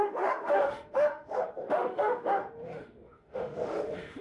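A dog barking aggressively in a fast run of loud barks, about three or four a second, with a short lull a little after three seconds.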